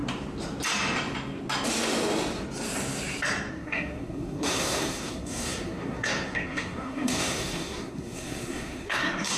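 Steel weight-stack plates of a bench-press machine clanking as the stack is pushed up and let back down, about six sharp clanks at irregular spacing, two close together near the end, with noisy rushes between them.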